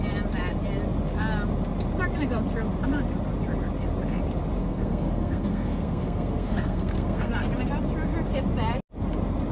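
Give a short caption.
Steady road and engine noise inside a moving van's cabin, with faint voices over it.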